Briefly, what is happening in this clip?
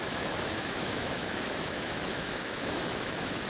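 Whine of a Radjet RC plane's 3800kv brushless motor and 5x5 propeller, with heavy wind rush, heard from the camera mounted on the plane in flight.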